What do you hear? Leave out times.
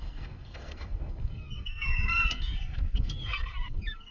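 A flock of gulls calling: many short squawks and cries overlapping, some rising and some falling in pitch, over a low rumble.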